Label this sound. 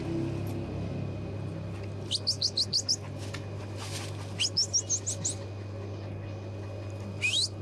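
puppy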